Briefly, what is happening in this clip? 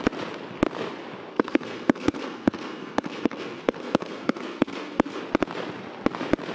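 Fireworks display.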